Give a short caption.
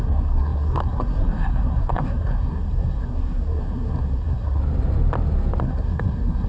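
Steady low road and engine rumble inside a moving car's cabin, picked up by a dashcam.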